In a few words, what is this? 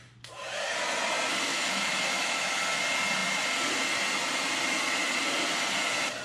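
hair dryer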